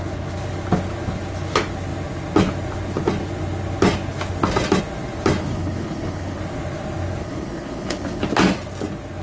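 Scattered light knocks and clicks of kitchen utensils and containers on a cutting board while chicken breast is coated in flour, with a sharper clatter about eight and a half seconds in. A low steady hum runs underneath.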